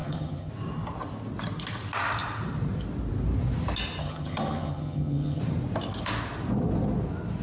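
Scattered small clicks and knocks as AA batteries are handled and snapped into the battery compartment of a fingerprint smart door lock, with a duller knock near the end.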